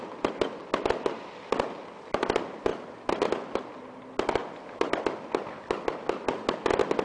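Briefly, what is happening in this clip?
Aerial fireworks display.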